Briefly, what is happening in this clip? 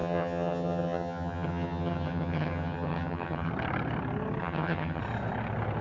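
North American T-28 Trojan radial engines and propellers making low fly-bys, the engine drone sliding down in pitch as the first plane passes.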